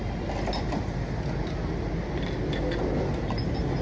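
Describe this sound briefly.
Steady rumble of street traffic and engines.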